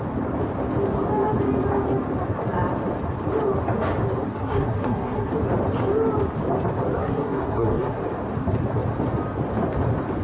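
Department-store escalator, about fifty years old, running with a steady low rumble from its electric drive.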